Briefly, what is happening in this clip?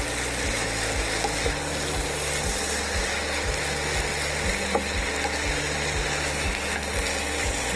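Mushrooms, capsicum and masala sizzling as they fry in a non-stick pan, with a wooden spatula stirring and scraping through them. A low hum pulses on and off steadily underneath.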